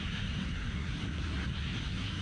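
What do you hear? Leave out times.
Motorcycle engine running steadily at cruising speed, with heavy wind rush across the bike-mounted microphone.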